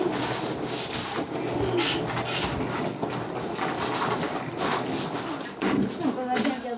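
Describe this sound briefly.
Voices talking some distance from the microphone.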